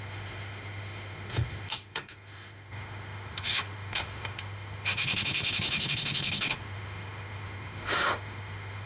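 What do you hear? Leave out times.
Light clicks and taps of small metal parts being handled over a low steady workshop hum.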